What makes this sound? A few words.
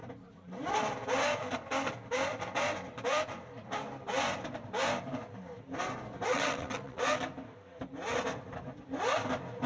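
car engine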